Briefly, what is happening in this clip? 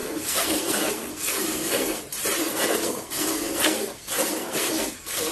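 Buffalo being milked by hand.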